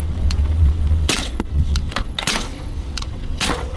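Suppressed .22 rimfire pistol shots, a Ruger 22/45 Lite firing through a Dead Air Mask HD suppressor at steel targets. Several short, sharp reports come roughly a second apart, with the clang of steel being hit.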